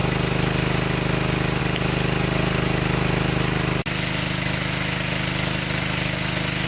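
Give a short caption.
A small engine running steadily.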